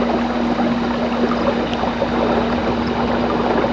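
Electric trolling motor running with a steady hum, over a constant wash of water noise as the small boat moves along.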